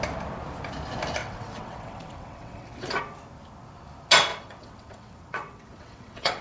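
Scattered metallic clicks and knocks as the old clutch throw-out bearing is worked off the clutch fork inside the bellhousing; the loudest knock comes about four seconds in.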